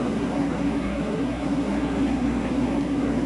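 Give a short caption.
Steady mechanical hum of a vehicle's running machinery heard inside the command truck's body.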